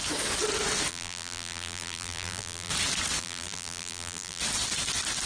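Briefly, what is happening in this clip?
Steady rain falling on wet paving stones: an even hiss with many sharp little drip and splash ticks scattered through it.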